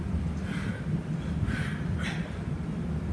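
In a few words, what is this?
breathing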